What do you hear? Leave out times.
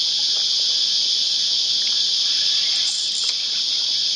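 Loud, steady chorus of cicadas, a continuous high-pitched buzz.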